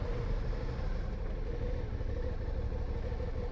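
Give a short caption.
Riding noise of a Suzuki V-Strom DL650 XT on the move.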